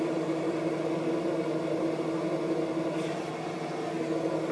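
Power inverter humming steadily while it drives about 300 W of incandescent lamps off a LiFePO4 battery under a capacity test, a low electrical hum made of several fixed tones.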